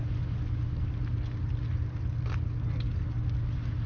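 Steady low mechanical hum, like an idling motor, with a few faint clicks.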